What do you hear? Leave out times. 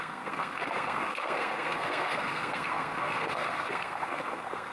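Water splashing and rippling in a shallow river as a dog wades through it and grabs a stick.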